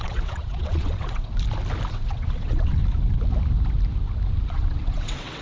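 Wind rumbling on the microphone at a rock shoreline, with small waves lapping and ticking against the rock. About five seconds in, the rumble drops away to a fainter, higher rustle.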